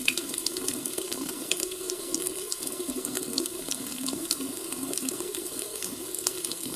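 Bathroom faucet running steadily, water pouring into a filling basin with light splashes.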